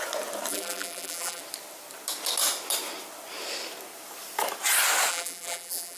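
Pizza-cutter wheel cutting through a baked pizza on a metal baking tray: scattered clicks and knocks of the blade and utensils against the tray, the sharpest about two and a half seconds in, another near four and a half seconds, then a short scrape.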